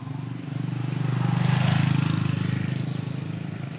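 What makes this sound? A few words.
motorbike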